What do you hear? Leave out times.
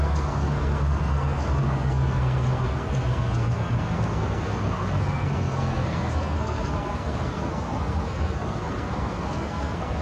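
Road traffic.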